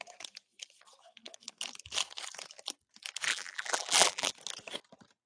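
Foil wrapper of a trading-card pack crinkling and tearing as it is ripped open and the cards are slid out, a dense crackle that is loudest about four seconds in and stops shortly before the end.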